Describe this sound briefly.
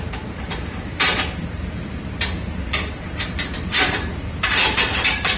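Bolts and a metal spare-tire mount bracket being handled and fitted by hand: irregular sharp metal clinks and clicks.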